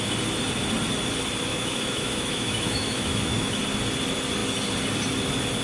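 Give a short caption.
Workshop machinery running steadily: an even mechanical hum with a continuous high-pitched whine over it.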